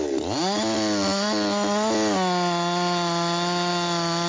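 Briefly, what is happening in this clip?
Ported Echo CS-4910 two-stroke chainsaw with a 20-inch bar and 8-pin rim sprocket cutting through a large oak round at full throttle.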